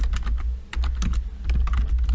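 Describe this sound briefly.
Logitech K230 wireless membrane keyboard being touch-typed fast and without pause, at about 60 words per minute: a dense, quite loud clatter of keystrokes with a low thud under them, easing only for a moment now and then.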